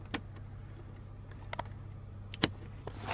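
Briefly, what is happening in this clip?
Steady low rumble of a car's idling engine heard inside the cabin, with several sharp clicks and a soft thump as small things are handled by the dashboard.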